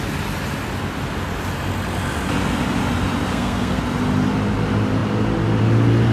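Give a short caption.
Road traffic on a busy city street: cars, motorbikes and buses running past with a steady engine hum.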